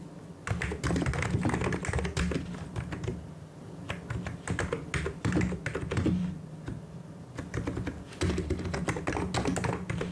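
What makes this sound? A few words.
keyboard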